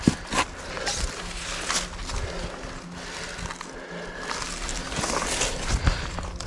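Scuffing, rustling and irregular knocks of a person hauling up a steep bush slope on a rope climb, close to the camera, with a sharp knock just after the start and another about six seconds in.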